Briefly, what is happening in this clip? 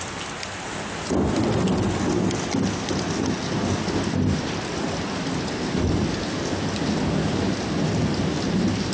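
Heavy rain falling steadily.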